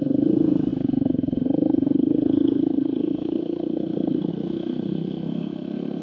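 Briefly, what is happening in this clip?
Dirt bike engine running steadily under throttle while riding a trail.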